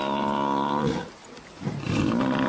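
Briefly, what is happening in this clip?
African (Cape) buffalo bellowing in distress while a pride of lions holds it down: three long, drawn-out bellows, each steady in pitch.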